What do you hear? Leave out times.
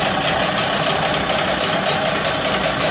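CG Marine 9.9 hp MAX two-stroke outboard motor, warmed up, running steadily with its cowling off.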